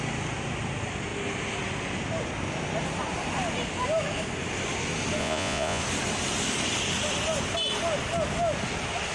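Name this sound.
bus engine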